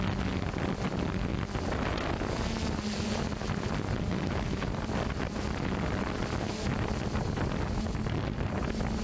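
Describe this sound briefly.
Multirotor drone's propellers and motors buzzing steadily, picked up by its own onboard camera, with wind rushing over the microphone.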